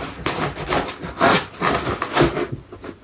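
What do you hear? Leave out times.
Packaging being handled: a run of rubbing and rustling noises with short pauses.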